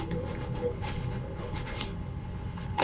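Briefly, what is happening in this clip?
Hands rubbing and sliding paper and card on a craft table while glue is applied to a journal page, a faint scratchy rustle in quick strokes.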